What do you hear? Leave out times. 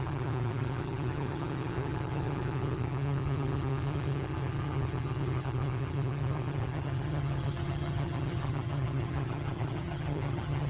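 Turbocharged Honda Prelude's H22 four-cylinder engine running at a steady speed on a hub dyno, a constant low drone with no revving.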